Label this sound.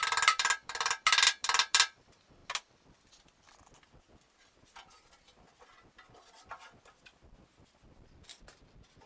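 metal clinking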